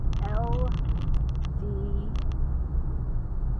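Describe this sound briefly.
Engine and road rumble heard inside a moving car's cabin.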